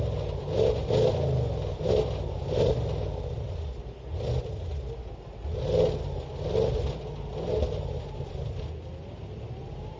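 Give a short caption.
2012 Audi S7 Sportback's 4.0-litre twin-turbo V8, heard at the tailpipes, idling between quick throttle blips with the car standing still.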